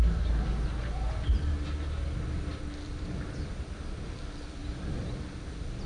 金崙林道, Taimali Township - In front of the hot spring hotel
Traffic sound, Bird cry, Karaoke, In front of the hot spring hotel